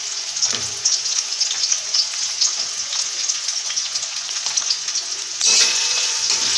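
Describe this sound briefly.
Chopped onions sizzling in hot mustard oil in a metal kadai.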